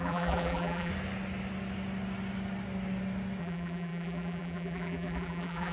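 Flatbed tow truck's engine idling with a steady hum. Cars pass on the road about half a second in and again near the end.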